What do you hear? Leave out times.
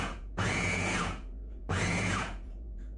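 Ninja electric food chopper grinding a thick mix of boiled chicken, egg and green chilli, run in short pulses.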